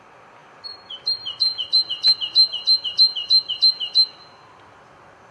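A songbird singing a quick run of about a dozen repeated two-note phrases, each a higher note followed by a slightly lower one, starting about half a second in and lasting some three seconds.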